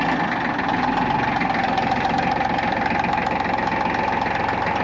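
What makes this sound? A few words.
tractor engine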